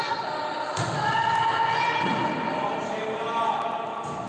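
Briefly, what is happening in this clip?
Volleyball play in a large echoing sports hall.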